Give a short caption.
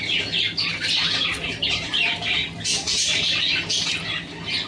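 Budgerigars chirping and chattering in rapid, high-pitched bursts.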